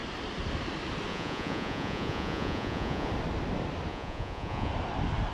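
Pacific Ocean surf breaking and washing up a sandy beach in a steady rush, with wind rumbling on the microphone.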